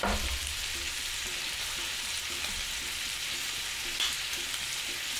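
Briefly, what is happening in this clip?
Pork large intestine (makchang) sizzling on an electric grill, a steady hiss.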